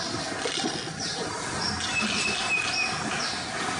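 Birds chirping in the background: short, high, falling calls repeated every half second or so, with one thin, longer whistle-like note about two seconds in.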